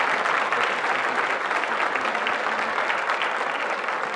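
Crowd applauding: dense, steady clapping that thins slightly near the end.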